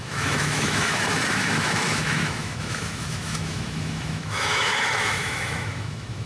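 A low steady hum inside a car cabin, with two long rushes of noise: one starting just after the start, and a louder one about five seconds in.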